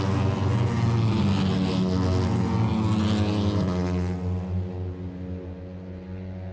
Silverstone Circuit, Towcester, UK - british motorcycle grand prix 2022 ... moto three ...
british motorcycle grand prix 2022 ... moto three qualifying two ... outside of copse ... dpa 4060s clipped to bag to zoom h5 ...